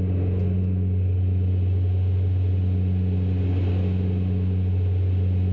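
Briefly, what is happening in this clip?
Cockpit noise of a Saab 340's twin General Electric CT7 turboprops and propellers: a loud, steady, deep drone. A higher hum above it wavers in and out.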